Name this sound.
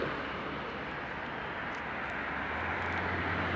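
road traffic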